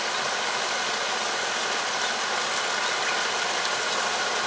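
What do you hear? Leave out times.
Tractor's diesel engine running steadily while it pulls a powered harrow through a flooded rice paddy, puddling the field before rice planting.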